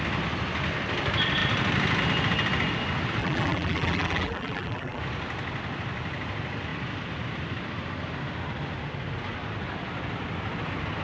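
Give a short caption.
Busy street traffic: the engines of passing auto-rickshaws, motorcycles and cars run on steadily.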